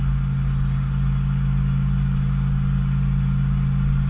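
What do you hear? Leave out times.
Ford 460 big-block V8 (7.5 litre) running steadily under the load of towing about 9,000 lb, heard from inside the truck's cab as a steady low drone.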